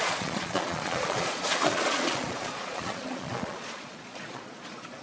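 Pool water splashing and sloshing as a swimmer somersaults repeatedly along the pool. The splashes are loudest near the start and about two seconds in, then ease off.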